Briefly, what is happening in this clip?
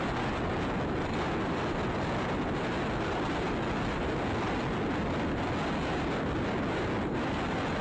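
Tornado wind roaring over a tornado probe's microphone: a loud, steady rush of noise with no break.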